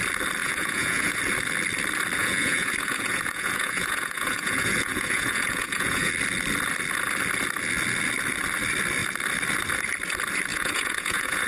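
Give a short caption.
Mountain bike rolling down a dirt trail: steady tyre and wind noise with constant small rattles and knocks from the bike, picked up by a camera fixed to the seatpost.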